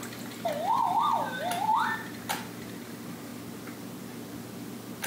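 A baby's short, wavering high-pitched coo about half a second in, sliding up and down and rising at the end. Two sharp clicks from the Fisher-Price Jumperoo's plastic toys follow, one near the middle and one near the end.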